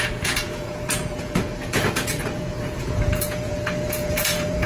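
Irregular light clicks and knocks as a plastic mirror frame is handled and fitted against the screw bracket of a metal mirror stand, the sharpest knock near the end. A steady faint hum runs underneath.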